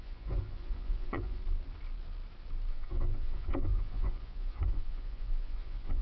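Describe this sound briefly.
Mountain bike descending a rough dirt singletrack: a steady low rumble of riding noise with scattered clicks and knocks as the bike rattles over bumps.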